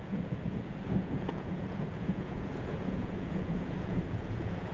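Thunderstorm downpour with strong wind gusts: a steady, loud rush of heavy rain over a low rumble, with a few sharp ticks of drops.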